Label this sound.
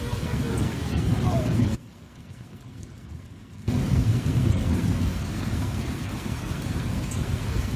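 leaves rustling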